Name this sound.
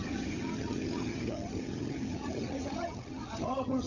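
boat engine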